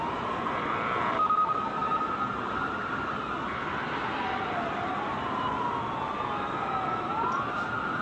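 Several emergency-vehicle sirens wailing at once, their pitches sweeping up and down and overlapping, over a steady wash of street noise. A single steady tone cuts in briefly about one and a half seconds in.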